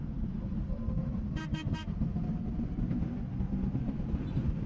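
Vehicle engine and road rumble while driving, with a horn sounding three quick toots about one and a half seconds in.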